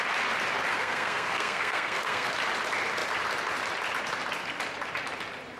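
Audience applauding in an ice rink, with single claps standing out, thinning out and dying away over the last couple of seconds.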